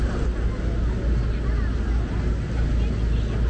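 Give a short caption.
Busy city street sound: passersby talking among themselves over a steady low rumble of traffic.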